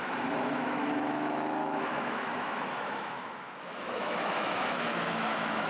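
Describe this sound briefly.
Road traffic: cars passing close by on a city street.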